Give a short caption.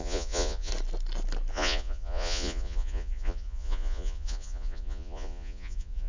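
Close-miked eating of whole raw shrimp: shells crunching between the teeth and steady chewing, with many sharp clicks and a few louder noisy bursts.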